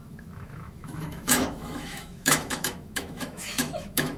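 A run of sharp knocks and clatters from hard objects, about eight of them at irregular spacing, starting about a second in over a steady low rumble.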